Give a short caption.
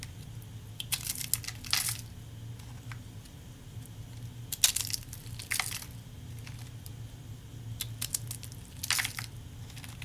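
Dry soap curls crushed between the fingers in a plastic tub.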